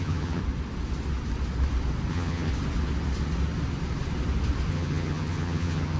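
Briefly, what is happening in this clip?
Coach bus running on the road: a steady low rumble of engine and road noise.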